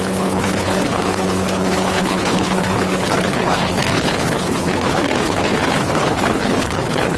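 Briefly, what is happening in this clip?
Airboat's engine and aircraft-style propeller running loud and steady.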